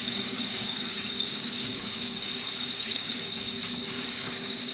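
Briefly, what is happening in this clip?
Kitchen faucet running steadily.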